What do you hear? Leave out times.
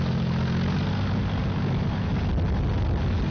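Motorboat engine running steadily at speed with a low drone, over rushing water and wind noise.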